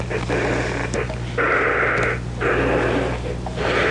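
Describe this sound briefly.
Electric steam iron pressing a hem over a strip of heavy paper.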